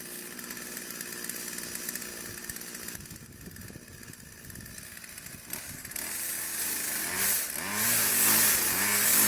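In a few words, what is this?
chainsaw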